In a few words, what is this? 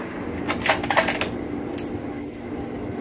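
rifle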